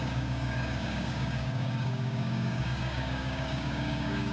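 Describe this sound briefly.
Several Montana Rail Link SD70ACe diesel-electric locomotives, with EMD two-stroke V16 engines, passing under power.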